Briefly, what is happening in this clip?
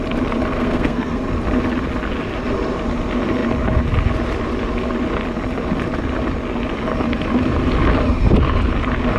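Mountain bike rolling fast down a dirt singletrack: tyre noise and bike rattle.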